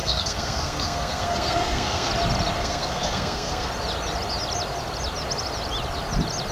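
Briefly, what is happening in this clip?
Low rumble of a distant jet airliner.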